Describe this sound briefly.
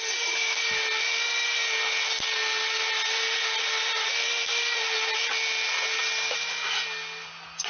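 Power saws cutting wood.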